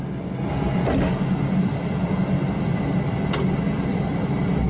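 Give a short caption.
Yanmar mini excavator's diesel engine running steadily.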